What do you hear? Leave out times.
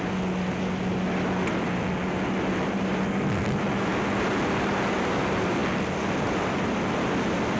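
Snowmobile engine running at a steady cruising speed on a trail: one constant hum with a dense rushing noise under it, loud and even throughout.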